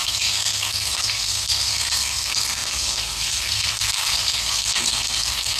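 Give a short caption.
Pomfret steaks sizzling and crackling steadily in hot oil on an iron dosa tawa. A spoon spreading chutney over the fish scrapes or knocks against the pan now and then.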